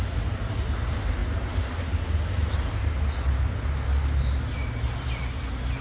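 Wind rumbling and buffeting on a phone microphone, with footsteps on stone paving slabs about once every second.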